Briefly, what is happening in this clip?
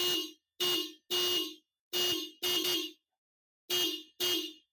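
A pair of Bajaj Pulsar-type electric disc horns, wired through a relay, sounding together as a string of short beeps, mostly in quick pairs.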